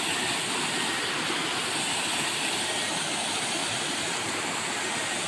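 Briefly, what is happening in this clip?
Waterfall: a steady rush of water falling into a pool.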